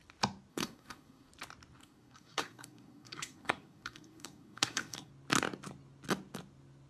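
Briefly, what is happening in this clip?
Soft slime being pressed and squeezed with fingers into a small plastic container, giving irregular sticky clicks and pops as air is squeezed out.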